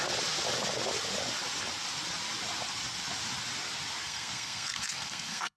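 Steady hiss of rain falling around a handheld phone microphone, with a few clicks and handling knocks. Two sharper clicks come near the end, and then the sound cuts off abruptly about five and a half seconds in.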